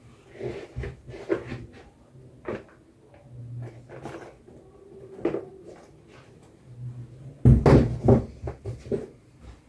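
Used shoes being handled on a floor sheet: soft rustling and light knocks as a pair is picked up, turned over and set back down. A louder clatter about seven and a half seconds in as shoes are put down among the others.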